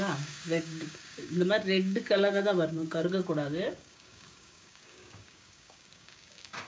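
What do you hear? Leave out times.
Dosa batter frying in oil on a cast-iron tawa: soft sizzling with scattered crackles and light spatula touches against the pan.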